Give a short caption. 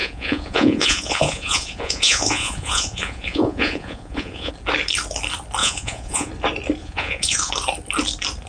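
Close-miked wet chewing of a mouthful of steamed white rice, a steady stream of short smacking clicks and squelches.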